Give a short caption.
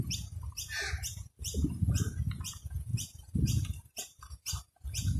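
Birds chirping.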